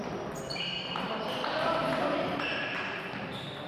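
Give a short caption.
A table tennis ball clicking off bats and the table in quick rallies, the hits ringing in a large hall. Voices of players and onlookers go on throughout.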